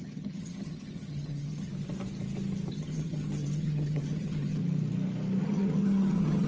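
A low mechanical hum that grows steadily louder and is loudest near the end, over the faint scrubbing of a cloth rubbed on a scooter's plastic body panel.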